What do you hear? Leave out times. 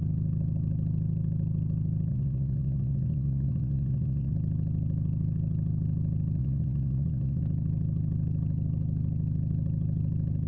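Straight-piped exhaust of a Hyundai Genesis Coupe idling with a steady, deep drone.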